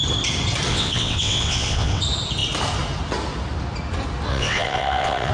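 Badminton rally on a wooden hall floor: sharp racket strikes on the shuttlecock, shoes squeaking, and footfalls thudding, with the echo of a large hall.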